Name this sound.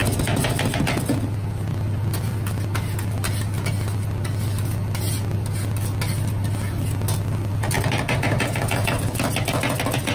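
spatula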